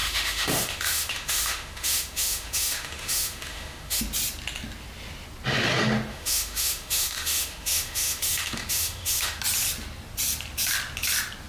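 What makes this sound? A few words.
sanding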